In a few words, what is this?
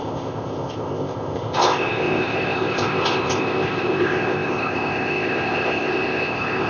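dough mixer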